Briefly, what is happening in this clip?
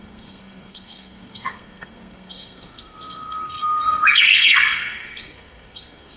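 Birds calling in woodland.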